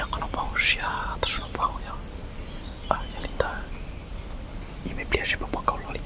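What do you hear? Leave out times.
A man whispering close to the microphone in two stretches of short phrases, with a pause between them.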